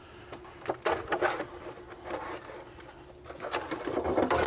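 Cordless impact driver running on the hex bolts of a plastic engine cover, a steady motor whine with rattling clicks, followed near the end by a clatter of hard plastic as the cover is lifted off.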